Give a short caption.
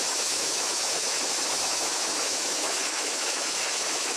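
Mountain waterfall crashing onto rocks: a steady, loud rush of falling water, mostly high and hissy with little low rumble.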